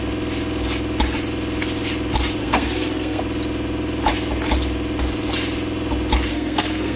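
Hand mixing dry millet flour in a steel bowl, with bangles knocking against the bowl in about ten light, scattered clinks. A steady low hum runs underneath.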